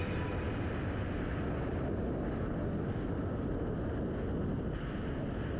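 Snowmobile engine running steadily at trail speed, with wind rushing over the microphone.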